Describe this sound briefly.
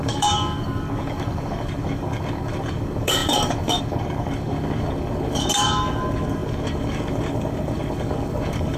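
Stainless steel stock pot lid clinking against the pot, about six sharp metallic clinks that ring briefly.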